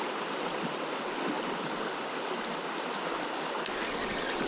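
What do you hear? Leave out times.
Shallow river water rushing steadily over a gravel riffle, a continuous even rush of noise.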